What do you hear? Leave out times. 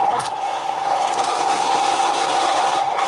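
Drill press running with a circle cutter scraping a round groove into clear acrylic sheet.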